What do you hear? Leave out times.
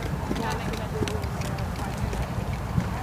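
A New Forest pony cantering and jumping on a sand arena surface: soft, muffled hoofbeats with a few sharper knocks.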